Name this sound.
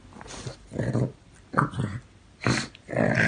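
dog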